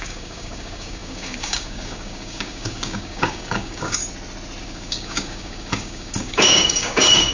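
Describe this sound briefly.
Steel claw hammer driving nails through a wooden scaffold piece into a concrete block wall.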